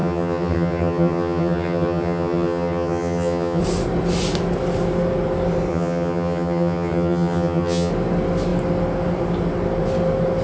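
Steady hum of a ship's machinery, holding a few constant tones, with faint clicks from the brake band and strap being handled about three and a half and seven and a half seconds in.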